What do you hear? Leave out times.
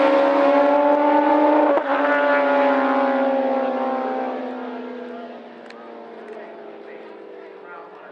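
A pair of nitrous-injected Pro Nitrous drag-racing motorcycles. Their engines are held at high revs through a tire-smoking burnout.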